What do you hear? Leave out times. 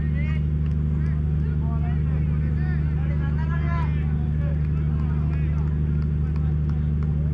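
A steady low mechanical hum, like an engine or generator running.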